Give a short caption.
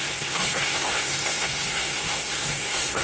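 Chopped onions sizzling steadily in hot coconut oil in a nonstick kadai as a spatula stirs them, with a few light scrapes and taps of the spatula on the pan. The onions have just gone in and are starting to sauté.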